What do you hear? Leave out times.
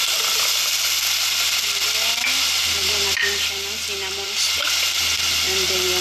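Garlic, cumin and ginger sizzling steadily in hot oil in a metal pot, stirred with short scrapes and clicks of a utensil against the pot.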